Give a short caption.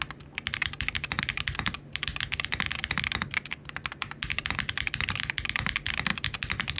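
KBDFans Tofu60 2.0 60% mechanical keyboard being typed on: lubed Built by Nim linear switches in an aluminium plate, plate foam only, on a silicone bowl gasket mount, with DCX keycaps.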